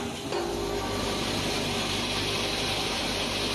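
Hardware-pin packaging machine running in automatic mode: a steady hiss over a low hum, which swells and settles about half a second in after a short knock right at the start.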